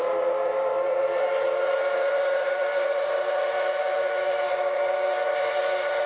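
Steam whistle of the JNR Class C58 locomotive C58 363, blown in one long, loud, steady blast that cuts off suddenly near the end.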